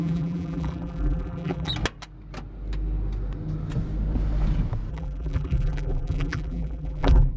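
A pickup truck's door being opened with a sharp click about two seconds in, followed by scattered clicks and knocks of handling in the cab and a loud thump near the end, over a low steady rumble.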